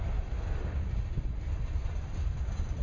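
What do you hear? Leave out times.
A freight train's covered hopper cars and tank cars rolling past: a steady low rumble of steel wheels on the rails.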